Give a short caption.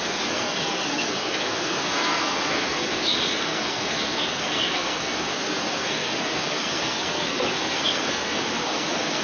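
Steady outdoor background hiss with a few faint, short, high-pitched bird chirps scattered through it.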